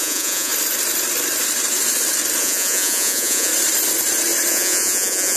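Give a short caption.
Twin small engines (325 cc in all) of a tracked brush-cutting machine running steadily while it cuts through ferns and brush, growing louder as the machine comes closer.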